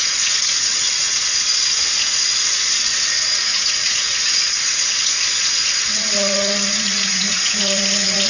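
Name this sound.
water tap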